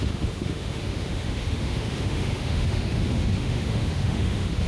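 Rain falling steadily, with a constant deep rumble underneath.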